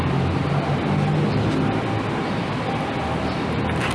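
Steady rumble of wind and road noise while riding a Gogoro Delight electric scooter.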